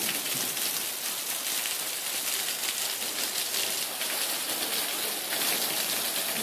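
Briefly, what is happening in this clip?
Heavy rain falling on a wet asphalt car park, a steady hiss of drops splashing on the waterlogged surface.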